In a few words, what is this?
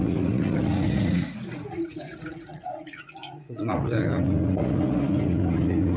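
pouring water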